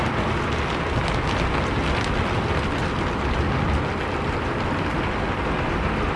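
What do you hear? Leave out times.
Rain beating on a roof.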